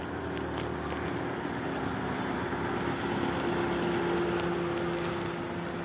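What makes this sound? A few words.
street traffic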